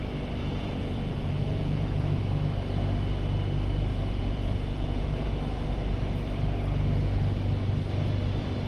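Steady low rumble and hum of trains running through an underground metro station.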